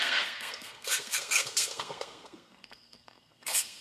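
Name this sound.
spray bottle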